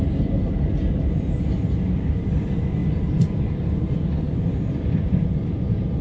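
Running noise inside a moving c2c electric passenger train: a steady low rumble, with one sharp click about three and a half seconds in.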